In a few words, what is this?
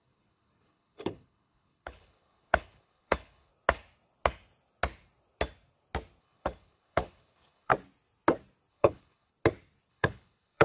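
hammer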